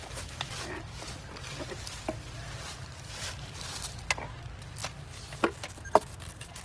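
Outdoor ambience: a steady low rumble with scattered light clicks and crackles, and a few sharper clicks in the second half, the sharpest near the end.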